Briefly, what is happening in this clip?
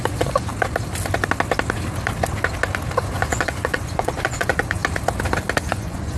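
Two chickens pecking seed from a clear plastic bowl.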